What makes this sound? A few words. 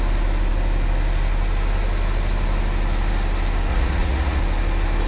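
forklift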